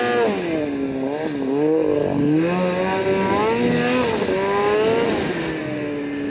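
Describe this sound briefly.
Ski-Doo snowmobile engine pulling through deep snow under changing throttle.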